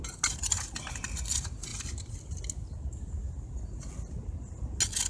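Gravel and sand being shaken in a plastic gold-prospecting sieve over a plastic basin: stones rattle against the mesh while the fines sift through, classifying the material for concentrate. It comes in two spells, the second starting about five seconds in.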